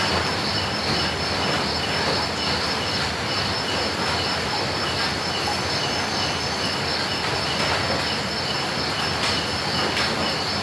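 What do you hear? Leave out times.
Steady rain falling, with a continuous high-pitched chirring over it.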